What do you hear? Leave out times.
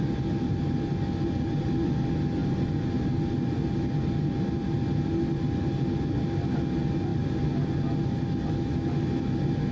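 Boeing 747-8 cabin noise while taxiing: the GEnx jet engines running at low taxi thrust give a steady rumble with a thin steady whine, heard from inside the cabin.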